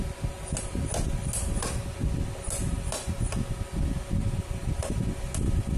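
Moving-head beam light running, its cooling fan giving a steady low whir with a faint hum, while sharp mechanical clicks, about a dozen at uneven intervals, come from inside the head as it responds to commands from the DMX lighting mixer.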